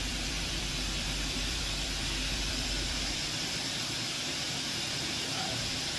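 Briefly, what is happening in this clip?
Hurco VMX30 CNC vertical machining center running, its spindle turning at 1,000 RPM with a steady hiss while the Z axis is run.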